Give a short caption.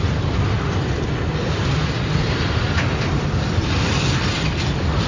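Double-stack intermodal container train cars rolling past on steel rails: a steady, heavy rumble of wheels and cars.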